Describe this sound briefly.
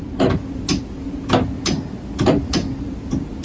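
Two 3D-printed mechanical wall clocks ticking, their escapements beating out of step so the clicks fall unevenly, over a faint steady low hum.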